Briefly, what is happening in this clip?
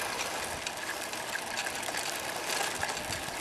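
Bicycle ride noise: the bike rattling and clicking as it rolls along, a steady hiss with many quick ticks scattered through it.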